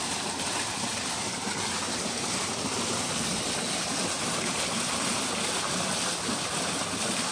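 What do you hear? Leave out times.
A garden pond fountain jet splashing steadily back into the water.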